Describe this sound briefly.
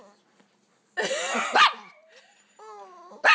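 Small dogs howling.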